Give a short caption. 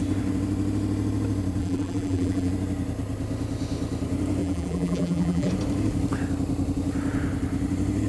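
Honda VFR800's V4 engine running at low speed as the motorcycle is ridden slowly and turned around.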